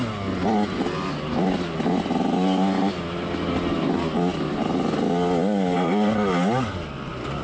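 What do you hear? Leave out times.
Two-stroke dirt bike engine being ridden hard, revving up and falling back over and over as the throttle is worked and gears change.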